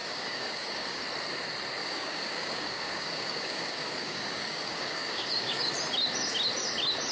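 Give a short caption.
A bird calling in three quick runs of about six to eight sharp, falling notes, over a steady high-pitched drone of insects.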